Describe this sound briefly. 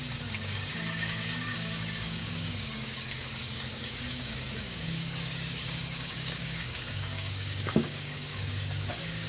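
Strips of flank steak sizzling on a hot Blackstone flat-top griddle as sauce is poured onto them.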